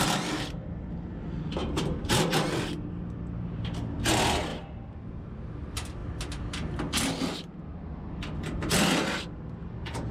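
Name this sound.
impact driver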